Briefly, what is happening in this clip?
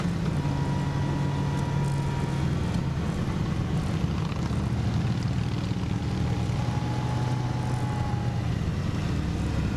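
Motorcycle engine running at road speed under a steady rush of wind noise. Its pitch climbs under throttle and steps up and down with gear changes.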